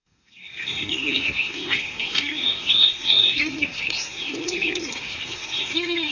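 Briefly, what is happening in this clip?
Birdsong: many small birds chirping and twittering.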